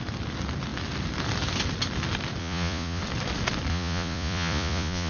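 Wood fire crackling in a small wood-burning tent stove, with a few sharp pops, over a steady rumble of wind and rain on the tent fabric. A packet rustles in hand partway through.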